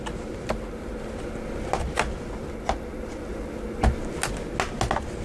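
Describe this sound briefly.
Bottom cover of a Dell Latitude 5520 laptop being pried off with a pry tool: irregular sharp clicks and snaps as its clips release one by one, with a brief scrape, over a faint steady hum.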